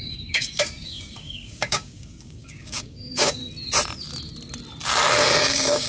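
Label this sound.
birds, sizzling batter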